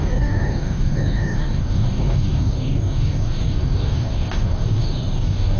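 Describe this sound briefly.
Outdoor yard ambience: a steady low background noise with faint bird chirps and a constant high insect drone.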